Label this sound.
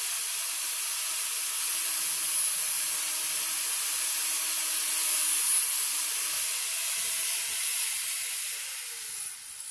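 angle grinder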